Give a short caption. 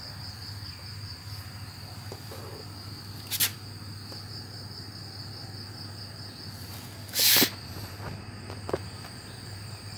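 Steady high-pitched chirping of crickets over a low hum, broken by a few brief knocks.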